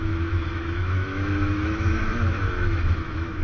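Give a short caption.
Dirt bike engine running under way on a gravel road, its pitch rising and falling several times as the rider accelerates and shifts, over a constant low rumble.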